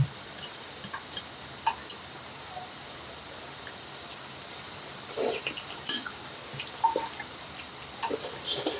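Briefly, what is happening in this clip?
Sparse light clicks and taps of metal tongs and chopsticks against the grill pan and dishes.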